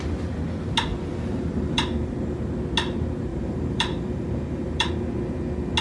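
Metronome clicking at 60 beats per minute: one sharp click each second, seven in all.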